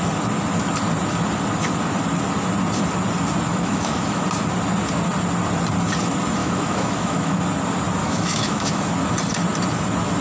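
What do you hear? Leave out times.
Steady, loud background rumble with a faint high whine, with a few light clicks of utensils on a plate.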